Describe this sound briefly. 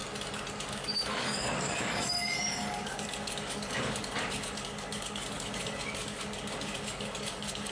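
EMD SW1001 switcher locomotive's eight-cylinder diesel engine running steadily at low speed as it crosses a steel truss bridge with gondola cars.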